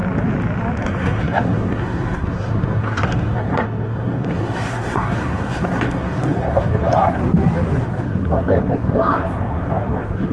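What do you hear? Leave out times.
Scattered voices calling out over a steady outdoor background at a baseball game.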